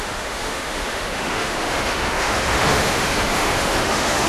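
Rough surf breaking and washing over the jetty's granite rocks, a steady rushing wash that swells to its loudest a little past the middle as a wave crashes in.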